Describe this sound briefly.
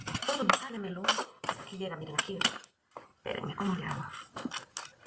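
Metal putty knife scraping and chipping loose, bubbled paint off a smooth plaster wall, in a run of short sharp scrapes and clinks.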